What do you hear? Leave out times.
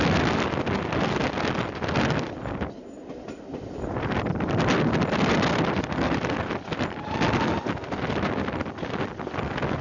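Train coach running along the track, heard from an open carriage window: wind buffets the microphone over the rumble and clatter of the wheels on the rails.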